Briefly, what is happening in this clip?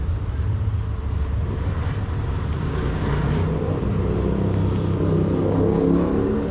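City street traffic: a steady rumble of vehicles.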